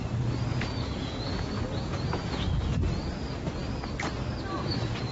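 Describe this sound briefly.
Small birds chirping faintly.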